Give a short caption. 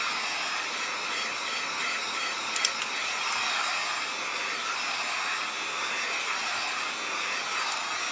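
Hand-held heat gun blowing hot air steadily over a laptop's display lid to soften the adhesive holding the screen panel.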